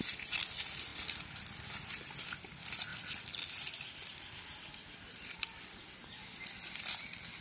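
Cast net being dragged and lifted over dry leaves and twigs, giving irregular rustling and sharp crackles, loudest about three and a half seconds in.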